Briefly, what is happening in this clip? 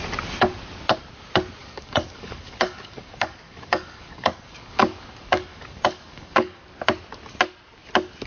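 Hatchet chopping a wooden spoon blank held on a chopping stump.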